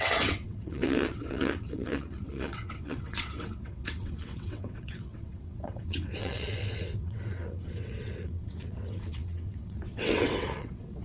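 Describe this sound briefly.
Close-miked eating: crisp bites crunching into a fried snack stick.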